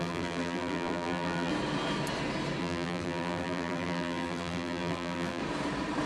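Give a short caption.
Freight cars of a Norfolk Southern train rolling steadily past a grade crossing: a continuous rumble and rattle of steel wheels on the rails, even in level throughout.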